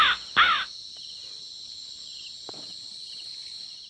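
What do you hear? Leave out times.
Field crickets (dế mèn) singing in a steady, high-pitched chorus.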